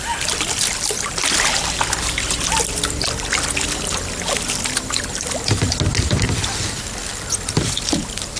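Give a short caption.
Kayak paddling: a double-bladed paddle dipping and splashing, with scattered knocks and drips, over a steady low rumble.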